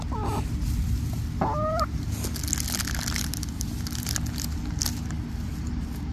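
Backyard hens giving two short clucking calls that bend upward, then a run of sharp clicks and crackles as they peck at food held out by hand, over a steady low rumble.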